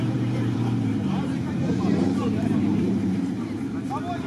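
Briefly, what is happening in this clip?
Off-road SUV's engine running hard under load, its revs shifting up and down, as the vehicle crawls forward through deep swamp water.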